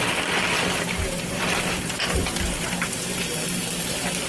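Frozen hash browns sizzling on the hot non-stick plates of an electric double omelette maker, with a few light clicks as pieces are dropped in, the sharpest about two seconds in.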